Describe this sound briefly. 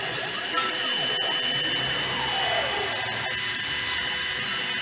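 DIY 5-axis CNC router milling pink foam: a steady machine whine made of several held tones.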